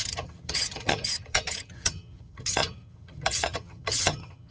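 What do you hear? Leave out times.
Ratchet wrench clicking in quick, uneven strokes while undoing exhaust bolts.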